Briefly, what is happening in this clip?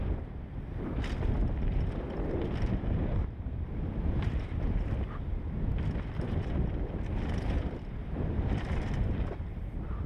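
Downhill mountain bike, a 2013 GT Glory, riding fast down a dirt trail, heard through an action camera: loud wind on the microphone over the rumble of the tyres on the ground, with the bike clattering now and then over bumps.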